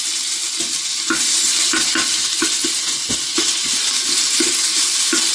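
Minced garlic sizzling in hot oil in a pressure cooker, with a steady hiss. A wooden spoon stirs it, knocking and scraping on the metal pot about twice a second.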